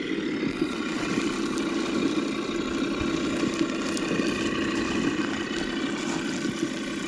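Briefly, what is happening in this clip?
Simulated engine sound from a Sense Innovations ESS Dual Plus sound unit, played through the speakers of a Traxxas TRX4 RC crawler as it drives.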